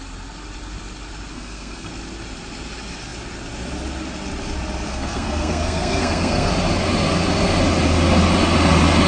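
Mitsubishi Fuso Colt Diesel truck's diesel engine running under load as the truck drives up a rough dirt track, a low steady drone that grows steadily louder as it approaches, loudest near the end.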